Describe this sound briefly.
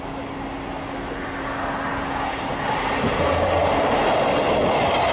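Class 158 diesel multiple unit approaching and passing close by.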